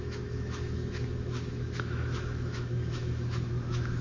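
Microfiber applicator block rubbing over a car's painted hood as ceramic coating is spread on, a run of faint quick swishes about four or five a second, over a steady low hum.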